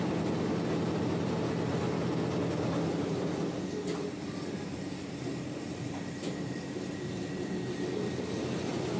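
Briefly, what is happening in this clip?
Multi-head Richpeace computerized embroidery machine running, its many needle heads stitching at once with a fast, steady clatter.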